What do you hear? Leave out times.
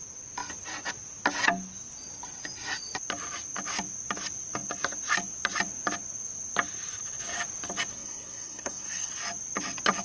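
A steady, high-pitched insect call, like crickets, runs through. Over it come irregular sharp knocks, taps and scrapes of bamboo being worked by hand with a knife.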